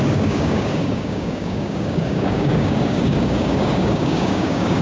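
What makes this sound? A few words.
ocean waves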